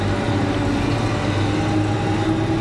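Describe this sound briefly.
Tractor's diesel engine running steadily with an even, constant drone, heard from inside the cab.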